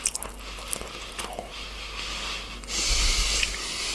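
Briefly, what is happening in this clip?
Close-miked chewing and crunching of food, mostly vegetable salad eaten from a bowl.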